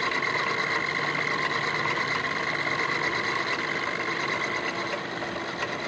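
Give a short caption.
Gear-cutting machine tool running steadily, a hum with a high steady whine.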